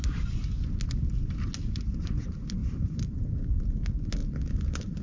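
Wood campfire crackling, with irregular sharp pops and snaps from the burning logs, over a steady low rumble.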